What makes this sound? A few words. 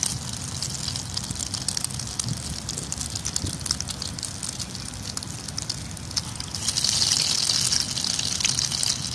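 frying oil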